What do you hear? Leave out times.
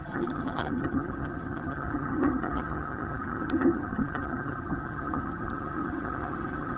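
A steady mechanical hum made of several even tones, with uneven washing and splashing of water along a sailboat's hull as it moves through the sea.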